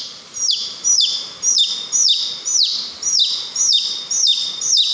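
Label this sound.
chick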